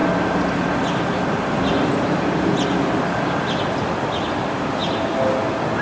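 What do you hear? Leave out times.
A distant train horn gives a few short two-tone blasts.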